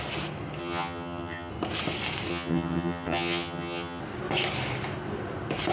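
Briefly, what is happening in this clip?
Fingers rubbing and working a dry flour, powdered sugar and ghee mixture in a plastic bowl: a soft, repeated rustling, with a few light clicks against the bowl.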